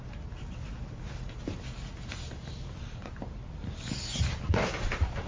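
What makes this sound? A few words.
dog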